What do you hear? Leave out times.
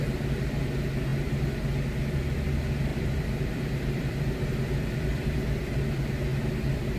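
Volvo D8K six-cylinder diesel engine of an articulated Volvo B8RLEA city bus, running with a steady low drone, heard from inside the passenger cabin.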